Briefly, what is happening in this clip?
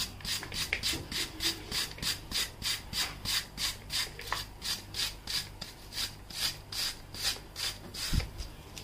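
Peeled potatoes being grated on a metal hand grater.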